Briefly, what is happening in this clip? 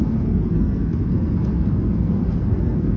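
Steady cabin noise of a Boeing 757-200 on final approach, heard inside the cabin behind the wing: an even, low rumble of the engines and airflow with flaps extended.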